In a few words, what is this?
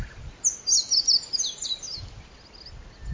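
songbird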